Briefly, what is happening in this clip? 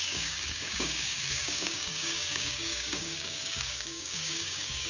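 Raw chicken pieces sizzling in hot oil in a non-stick wok with onion, garlic and ginger.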